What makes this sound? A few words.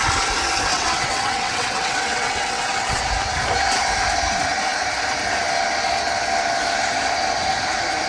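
water pump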